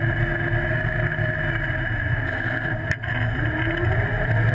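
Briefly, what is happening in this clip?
Off-road buggy's engine running steadily under way, a continuous drone.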